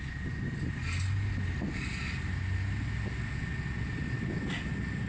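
Komatsu hydraulic excavator's diesel engine running under hydraulic load as the arm swings back from the dump truck. The engine pulls harder for a couple of seconds about half a second in, with a thin steady whine over the low rumble. There is a sharp knock right at the start and another about four and a half seconds in.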